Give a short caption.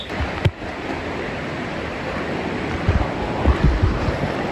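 Water pouring hard through a narrow cave passage, a loud steady rush close to the microphone.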